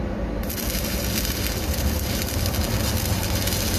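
Stick (arc) welding on steel angle iron: the arc strikes about half a second in and runs steadily.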